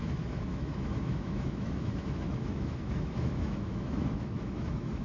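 Road noise heard inside a car driving at highway speed: a steady low rumble.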